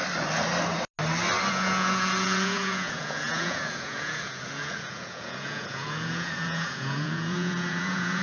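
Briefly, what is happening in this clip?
Small six-wheeled amphibious ATV's engine running under load as it drives.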